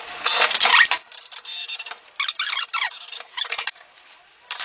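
Cordless drill whirring in short bursts as it bores pilot holes through a hinge leaf into a timber door jamb. It is loudest in the first second, then gives way to quieter squeaks and scrapes.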